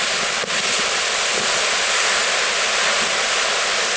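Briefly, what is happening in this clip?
Storm-surge waves breaking and washing over a concrete slipway wall: a steady hiss of surf without let-up.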